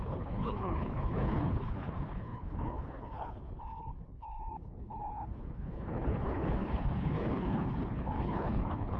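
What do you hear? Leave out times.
Paragliding variometer beeping a steady run of short climb-tone beeps whose pitch drifts gently up and down, over wind rushing across the microphone in flight.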